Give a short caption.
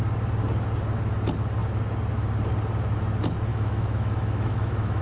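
Steady low rumble of a car's road and engine noise heard from inside while driving.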